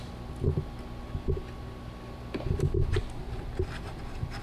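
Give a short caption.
A few scattered light knocks and clicks.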